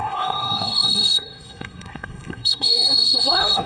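Referee's whistle blown in two long, steady, high-pitched blasts about a second and a half apart, the first sliding up in pitch as it starts, signalling a goal. Players' short shouts come between and around the blasts.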